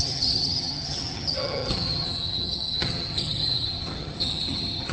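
Basketball bouncing with a few sharp thuds on a hardwood gym floor, and sneakers squeaking repeatedly in high, short squeals as players cut and stop.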